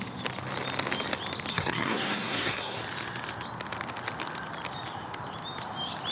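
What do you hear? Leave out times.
Outdoor ambience: small birds chirping faintly in the background.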